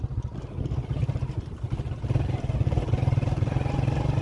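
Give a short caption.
Motorcycle engine running while being ridden at low speed.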